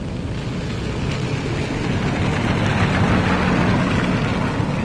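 A car driving past on a wet road, its tyres hissing on the wet pavement. The hiss swells as it nears, is loudest about three to four seconds in, then fades.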